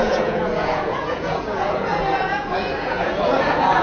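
Indistinct chatter of many people talking at once, overlapping voices with no single clear talker.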